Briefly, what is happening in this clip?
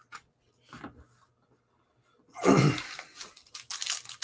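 Foil trading-card pack wrapper being torn open and crinkled.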